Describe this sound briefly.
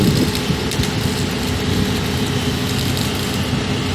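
Mobile crane's diesel engine idling steadily.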